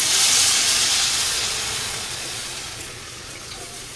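Milk poured into a hot kadhai of ghee-roasted vermicelli, hissing as it hits the hot pan. The hiss is loudest about half a second in and fades as the pour goes on.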